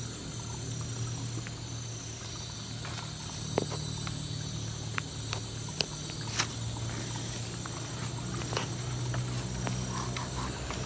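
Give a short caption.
Forest insects chirring in steady high tones over a low steady hum, with scattered small clicks and rustles from hands handling bamboo sticks and leaf litter.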